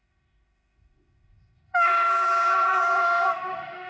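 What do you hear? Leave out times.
Horn of the EU46-520 Siemens Vectron electric locomotive giving one long warning blast, a chord of several notes.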